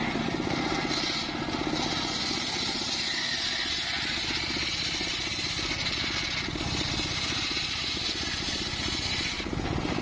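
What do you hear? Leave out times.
Homemade engine-driven circular sawmill running steadily, its large blade ripping a log lengthwise into boards.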